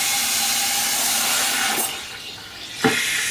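Hot water spraying steadily from a carpet-cleaning wand fed through an inline heater. The hiss falls away for about a second just past halfway. A sharp knock follows and the spray resumes.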